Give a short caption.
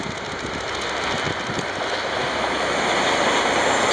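Double-headed DD51 diesel-hydraulic locomotives and their passenger coaches passing: a fast, even clatter of wheels over the rails and the diesel engines running.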